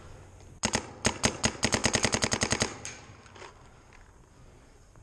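Paintball marker firing a rapid string of about twenty shots: a few spaced shots about a second in, speeding up to around ten a second, and stopping near the three-second mark.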